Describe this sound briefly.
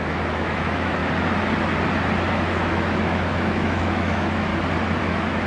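Arno Super Force 30 cm 47 W table fan running.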